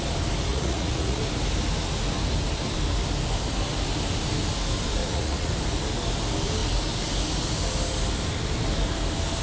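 Steady, loud rushing hiss of compressed air through an Iwata WS-400 Series 2 spray gun during spray painting, with a low rumble underneath.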